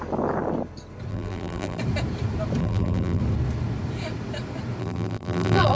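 Steady low road-and-engine rumble inside a moving car's cabin, starting about a second in after a short stretch of rushing noise.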